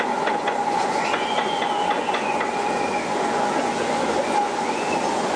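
Log flume lift-hill conveyor belt and its side rollers running as the boat is carried up: a steady mechanical hum with irregular clicking. A faint rising-and-falling squeal comes in about a second in.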